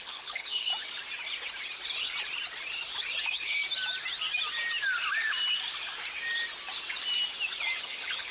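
Chorus of many wild birds chirping and whistling, short rising and falling notes overlapping throughout, with one louder swooping whistle about five seconds in.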